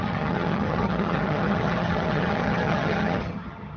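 Hotpoint NSWR843C washing machine working partway through a 40°C wash, a steady hum with a rushing noise that cuts off a little over three seconds in, leaving a low rumble.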